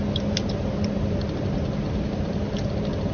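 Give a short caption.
Steady low hum inside a car, with a few faint ticks.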